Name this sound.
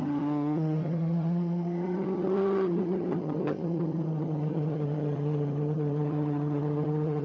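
race car engine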